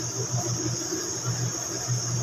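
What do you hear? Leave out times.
Breadcrumb-coated beef pieces deep-frying in hot oil: a steady, high-pitched sizzle, with a low hum underneath.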